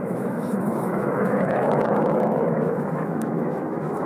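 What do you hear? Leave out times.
Jet roar of a low-flying RAF Panavia Tornado's twin RB199 turbofans as it passes, with a swirling, phasing sweep to the sound.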